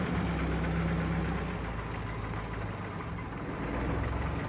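Jeep Wrangler's engine running steadily at low speed as the Jeep creeps along the driveway, a low, even hum.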